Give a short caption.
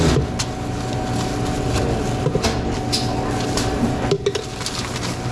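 Handling noise at a sandwich prep counter: sandwich paper rustling and items being set down.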